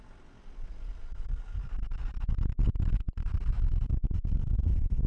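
Wind buffeting the phone's microphone outdoors: a loud, unsteady low rumble that cuts in and out and grows stronger about two seconds in.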